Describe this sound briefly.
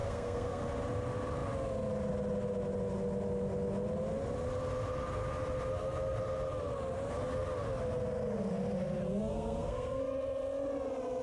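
Quadcopter's electric motors and propellers whining in flight as a steady multi-tone hum.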